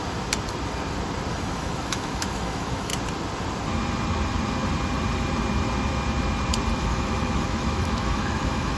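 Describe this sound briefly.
Steady air-conditioning and fan hum in the cockpit of a parked Airbus A330.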